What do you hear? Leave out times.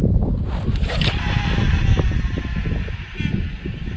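Wind buffeting the microphone in gusts.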